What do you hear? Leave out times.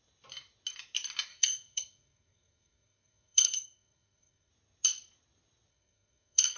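A kitchen utensil clinking and knocking against a non-stick pan and other cookware: a dozen or so separate knocks and clinks with silence between.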